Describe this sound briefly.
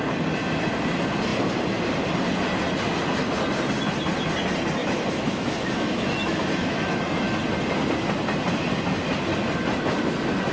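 Train rolling past at speed, a long string of cars with its wheels running steadily on the rails.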